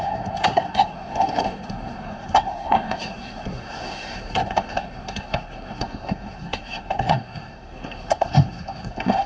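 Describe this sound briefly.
Irregular small plastic clicks, taps and rattles from steering-column trim and switch parts being handled and pushed into place, with wiring connectors being fitted together.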